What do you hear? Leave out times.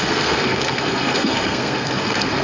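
Steady rumble of traffic on the road bridge directly overhead.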